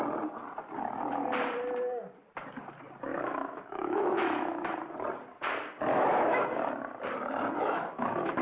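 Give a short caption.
Lions roaring and snarling repeatedly, one burst after another with only brief gaps, from a group of lions being worked with whip and chair in a cage.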